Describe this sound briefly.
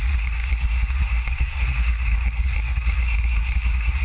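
Steady ride noise from a Mango velomobile under way.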